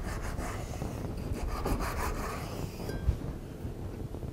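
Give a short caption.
Kitchen knife sawing back and forth through a piece of salmon on a cutting board, cutting it into steak portions: three runs of quick rasping strokes.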